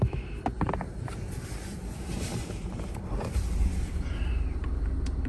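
A few light clicks and taps of small plastic shift-knob adapters being handled and tried on the metal shift lever, then a steady low rumble that grows louder from about three and a half seconds in.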